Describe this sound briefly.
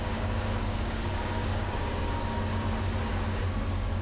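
LGMG CMT96 off-highway dump truck running steadily under way, heard from inside the cab, its low engine rumble constant.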